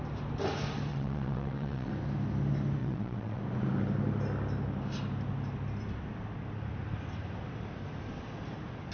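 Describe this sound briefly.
Steady rumble of road traffic.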